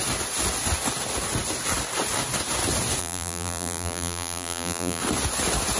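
Thin plastic bag rustling and crinkling as it is shaken and squeezed by hand, with irregular knocks of fish pieces tumbling in flour breading inside it: crucian carp being coated before frying.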